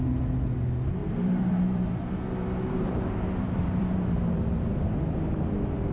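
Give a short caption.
Rotax 4-TEC 250 engine of a jet boat running under way during its break-in, its pitch stepping up and down several times as the engine speed changes, over a steady rush of water and wind.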